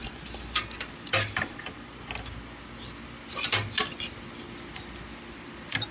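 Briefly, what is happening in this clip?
Scattered light clicks and taps of computer parts being handled as a CPU cooling fan is fitted back onto its heatsink.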